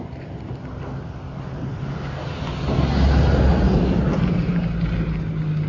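Pickup truck engine running close by, a steady low hum that grows louder about three seconds in.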